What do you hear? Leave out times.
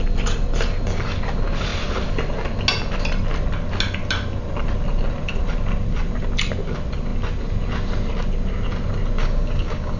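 Close-up chewing and mouth sounds of a man eating fried potatoes with chanterelle mushrooms, with scattered clicks of cutlery against the plate.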